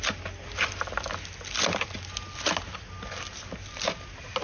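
A few scattered light knocks and taps, the loudest about two seconds in, over a low steady background hum.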